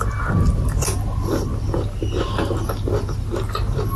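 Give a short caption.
Close-miked mouth sounds of eating: bites and chewing with wet clicks and some crunch, over a low steady hum.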